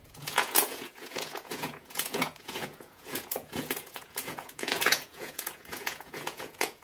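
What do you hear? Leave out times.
Hands squeezing and kneading pink slime mixed with small beads, giving a string of quick squishes.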